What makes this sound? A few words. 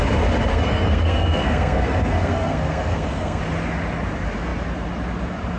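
tram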